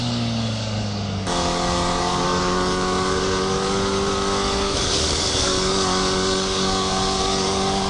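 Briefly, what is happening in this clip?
Kawasaki Ninja H2's supercharged inline-four engine through an aftermarket exhaust, heard from the rider's seat over wind rush.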